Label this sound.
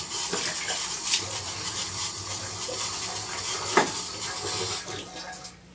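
water tap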